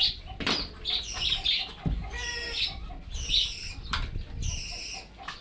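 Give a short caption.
Many small caged birds chirping rapidly and continuously, with sharp knocks and clicks from a tool cutting and breaking a plastic bucket lid.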